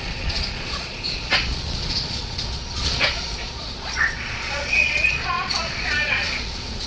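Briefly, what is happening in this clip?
Indistinct voices over a steady low vehicle rumble, with a few sharp clicks.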